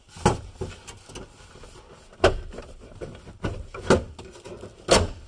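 Plastic dash trim panel on a Chevy truck being pulled off by hand, its clips snapping and the panel knocking: four sharp cracks about one to two seconds apart, with smaller clicks and rubbing between.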